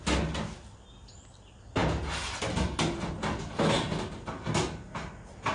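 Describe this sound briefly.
Metal baffle grease filter being worked into the channel of a stainless steel exhaust hood, scraping along the metal with a series of sharp clanks and knocks. It is being forced against bolts that are in the way and does not seat.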